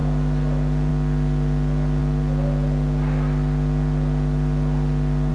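Steady electrical hum, a set of fixed low tones at an even level, with no speech.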